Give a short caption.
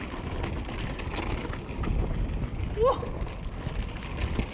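Mountain bike descending a loose dirt and gravel trail: tyres crunching over stones and the bike rattling and clattering over the bumps, heard close up from an action camera on the rider.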